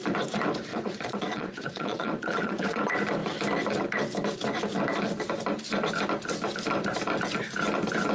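Stone pestle (ulekan) crushing and grinding red chillies on a flat stone mortar (cobek): rapid, continuous scraping and grinding of stone on stone.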